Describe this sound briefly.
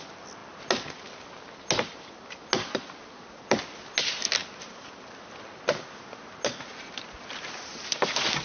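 Hatchet chopping the branches off a fallen conifer.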